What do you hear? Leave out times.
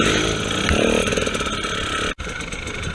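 Enduro motorcycle engine idling steadily, with a few sharp knocks.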